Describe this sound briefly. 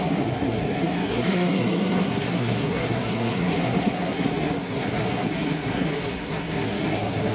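Outboard motor of a small aluminium boat running steadily at low speed.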